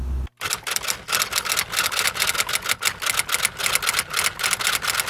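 A rapid, even run of sharp clicks or taps, about six a second, starting and stopping abruptly and lasting about five seconds.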